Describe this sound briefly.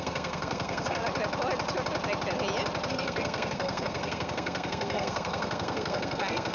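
Mahindra Yuvraj 215 NXT compact tractor's single-cylinder diesel engine running under load in first gear, with a rapid, even knocking beat from its firing strokes.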